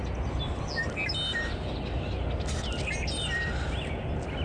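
Steady outdoor background hiss with faint birds chirping now and then.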